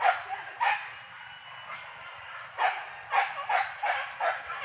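Hunting dog barking sharply in the brush: two barks, then after a pause of about two seconds a quick run of about seven barks.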